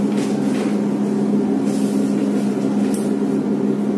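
Steady machine hum from ENT examination equipment, with a few short hissing bursts over it.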